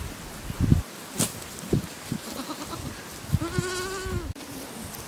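A goat bleats once, a single held call of under a second a little after the middle, among scattered faint low knocks and rustles.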